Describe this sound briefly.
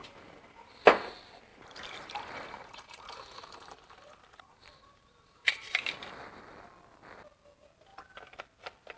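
Handling noises at a kitchen counter: scattered clicks and knocks with stretches of rustling.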